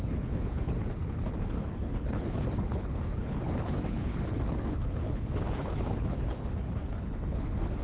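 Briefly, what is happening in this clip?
Steady, loud wind rush buffeting the microphone of a camera on a motorcycle riding at road speed.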